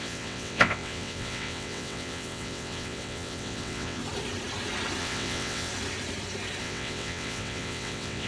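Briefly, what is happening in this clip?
Water running steadily from a kitchen tap, with scattered knocks and clatters of bowls and utensils being handled.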